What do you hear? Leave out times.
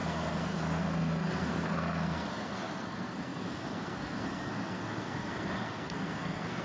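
Steady outdoor traffic rumble.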